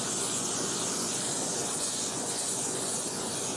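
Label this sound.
torch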